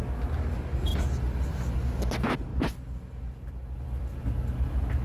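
Tugboat's diesel engines running with a steady low rumble, heard from inside the wheelhouse. Two sharp knocks come close together about two and a half seconds in.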